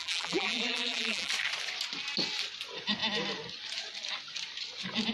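Goats in a herd bleating, several separate calls, the longest lasting about a second.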